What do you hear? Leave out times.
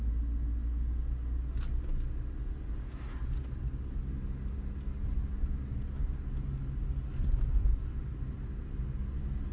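Car being driven at town speed, heard from inside the cabin: a steady low engine and tyre rumble, with many small rattles and clicks throughout.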